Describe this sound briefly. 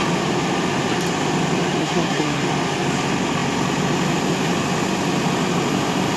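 JCB 3DX backhoe loader's diesel engine running loudly and steadily while its backhoe arm digs into earth.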